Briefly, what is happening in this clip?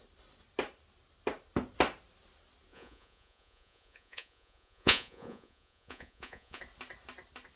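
Scattered light clicks and knocks of a metal C-clamp and wooden handle pieces being handled.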